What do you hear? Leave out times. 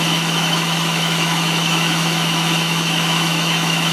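Hot air rework station running steadily: a fan hum with a hiss of blown air, heating a circuit board to melt the solder under a small SMD connector so it can be lifted off.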